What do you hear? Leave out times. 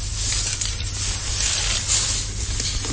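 Steady low hum and hiss of background noise, with faint rustles and soft knocks here and there.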